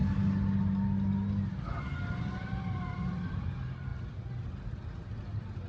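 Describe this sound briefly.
Sports car engines at idle.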